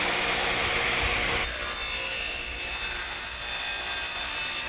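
Table saw running, then its blade cutting through a small plywood panel fed along the fence, a steady high-pitched cutting noise that starts about one and a half seconds in and holds for several seconds.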